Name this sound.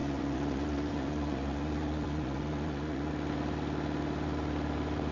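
light aircraft engine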